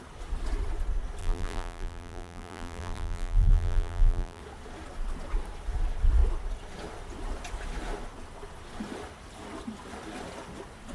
Waves recorded from dressing cabin and then near the water.
Ida-Viru maakond, Eesti, 9 May